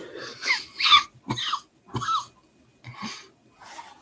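A person coughing and wheezing in a series of short bursts, the loudest about a second in.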